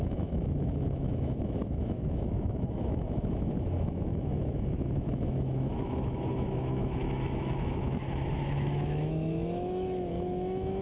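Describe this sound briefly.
Porsche 944 Turbo's turbocharged inline-four under way on track, against a heavy, steady rush of wind and road noise.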